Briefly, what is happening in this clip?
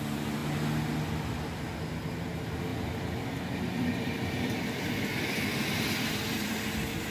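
PKP Intercity EP09 electric locomotive running past with a passenger train: a steady rumble and rush of wheels on rail.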